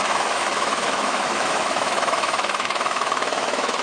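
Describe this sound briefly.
Eurocopter AS350 Écureuil (Esquilo) helicopter's turboshaft engine and rotor running steadily on the ground, a constant turbine whine with rotor blade noise.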